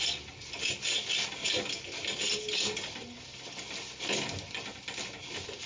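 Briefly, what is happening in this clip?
A homemade jib furler being worked as the sail is rolled up and let out again: sail cloth rustling, line rubbing on the drum, and metal fittings clinking, in a string of irregular short clicks and scrapes.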